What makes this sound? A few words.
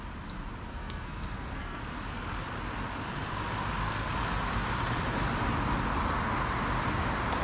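road traffic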